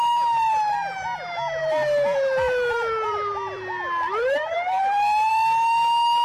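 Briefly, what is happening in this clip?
Ambulance siren wailing: each cycle sweeps up quickly, holds briefly at the top.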